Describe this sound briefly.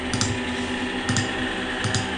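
About six faint, sharp clicks of a computer mouse and keyboard, spaced irregularly, as a block of script text is selected, copied and pasted, over near-silent room tone.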